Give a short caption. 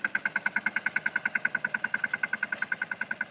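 Mahindra Yuvraj 215 NXT tractor's single-cylinder diesel engine chugging steadily as it pulls a field roller.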